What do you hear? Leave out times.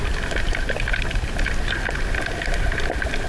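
Underwater sound heard through a GoPro's waterproof housing: a muffled, steady water rumble with scattered sharp clicks and crackles throughout.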